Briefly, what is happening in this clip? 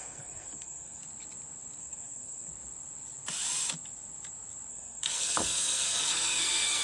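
Cordless drill driving screws through the camper's plastic compartment lip into a new plywood strip.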